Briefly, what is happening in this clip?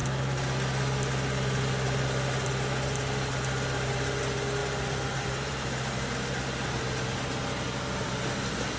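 Kubota DC70 Plus combine harvester's diesel engine running steadily.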